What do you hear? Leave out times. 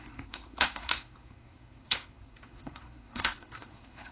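Scattered clicks and light knocks of a Toshiba Walky KT-RS1 cassette player's plastic case being handled and taken apart.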